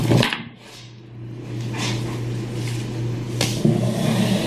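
A few light knocks and handling sounds, sharpest about half a second in and again near the end, from things being moved about at a table and chair, over a steady low hum.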